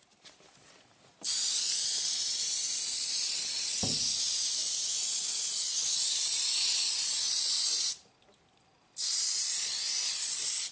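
Water spraying hard onto a windshield and cowl panel in a leak test, a steady hiss that runs for about six and a half seconds, pauses for about a second, then runs again for about two seconds and cuts off.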